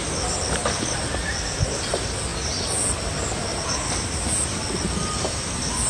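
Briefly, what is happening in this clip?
Outdoor insect chorus, a steady high drone from crickets or similar insects.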